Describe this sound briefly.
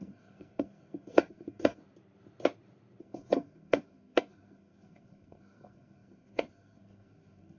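Kitchen knife cutting apples on a cutting board: irregular sharp taps of the blade striking the board.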